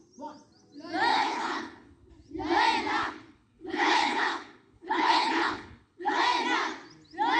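A large group of karate students shouting in unison, six loud shouts about a second apart, each shout given together with their moves.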